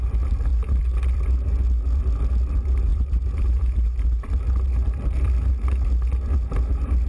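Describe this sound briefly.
Wind buffeting and a steady low rumble on a bike-mounted action camera's microphone while riding a mountain bike down a dirt singletrack, with frequent small knocks and rattles from the bike jolting over the rough trail.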